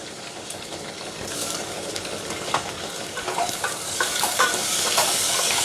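Sliced onions frying in hot oil in a stainless-steel pressure cooker, sizzling and growing louder, with a wooden spatula scraping and knocking against the pot as they are stirred.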